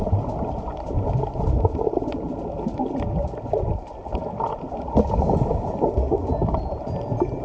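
Muffled underwater water noise picked up by a camera held underwater: a dull churning rumble with gurgling, and faint scattered clicks.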